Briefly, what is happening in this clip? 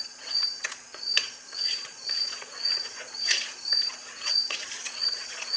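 Wire whisk beating a thick mayonnaise-and-cream dressing in a glass bowl, with scattered clicks and scrapes of the wires against the glass.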